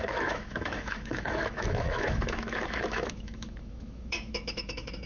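Metal spoon stirring sugar into milk and water in a ceramic bowl, scraping and clinking against the bowl for about three seconds. Then quieter, with a short crinkling rustle of the yeast sachet being handled near the end.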